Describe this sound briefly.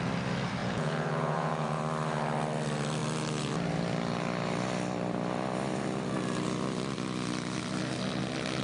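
Small kart engines running at high revs during a race, a steady buzzing engine note that wavers in pitch.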